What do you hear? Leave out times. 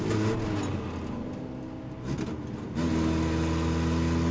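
Chevy LUV race truck's engine heard from inside the stripped cab, running hard on track. Its pitch steps up and down with throttle and gear changes over a steady rush of wind and road noise.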